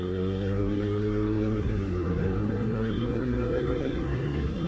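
Sport motorcycle's engine running through an aftermarket Leo Vince Cobra replica exhaust with its outer dB killer removed, giving a deep, bassy note while riding. The pitch climbs a little at first, wavers in the middle and drops as the throttle eases near the end.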